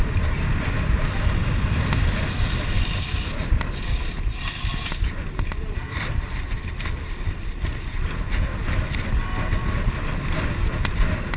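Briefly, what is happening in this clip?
Wind buffeting a chest-mounted action camera's microphone while a bicycle rolls over cobblestones, its tyres rumbling and the frame rattling with many small knocks.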